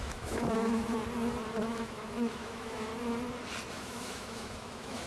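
A mass of honeybees from a freshly installed package buzzing around an open hive in a steady hum, the bees stirred up and excited. A few sharp wooden knocks in the first half as frames are set back into the hive box.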